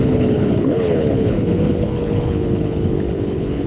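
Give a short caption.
Dirt bike engine, the GasGas 300, running under way. Its pitch rises and falls over and over as the throttle is opened and closed.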